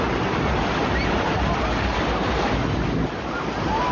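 Small waves breaking and washing up on a sandy shore, with heavy wind rumble buffeting the microphone.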